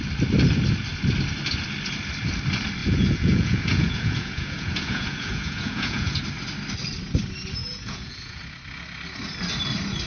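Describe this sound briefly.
Tractor engine running while towing a square straw baler, with the baler's rhythmic mechanical working sound.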